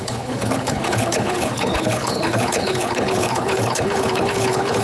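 Bernina sewing machine sewing a blanket stitch around a fabric appliqué, with irregular needle ticks and a faint steady motor hum that comes in about a second in.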